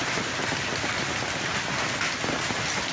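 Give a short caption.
Hail falling heavily with rain: a dense, steady hiss with many sharp ticks of hailstones striking hard surfaces.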